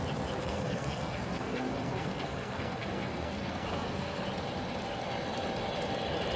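S gauge model trains running on the layout's track, wheels rolling and clicking over the rail joints. The sound grows louder over the last two seconds as a steam locomotive comes close.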